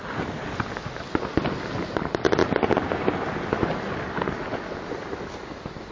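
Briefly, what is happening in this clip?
Fireworks going off all around: irregular sharp bangs and crackles.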